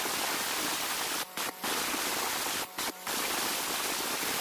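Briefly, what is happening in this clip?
Electric angle grinder with an abrasive disc cutting into hard river stone, notching the rim of a stone mortar: a loud, steady, gritty hiss.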